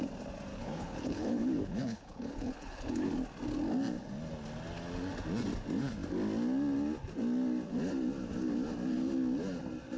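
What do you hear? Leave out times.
Dirt bike engine riding a wooded trail, revving up and down constantly as the throttle is worked.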